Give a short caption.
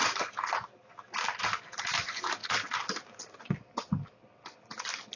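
Plastic wrappers of sealed trading-card packs crinkling and rustling in irregular bursts as they are handled, cut open with scissors and the cards pulled out.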